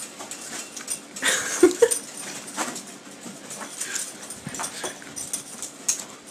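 A small dog giving a couple of brief whimpers about one and a half seconds in as it pounces on a toy on a string, with scattered scuffs and clicks from its play on the carpet.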